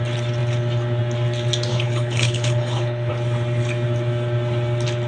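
A steady low electrical hum, with faint crunching and crackling from raw cabbage leaves being torn and chewed, most of it around the middle.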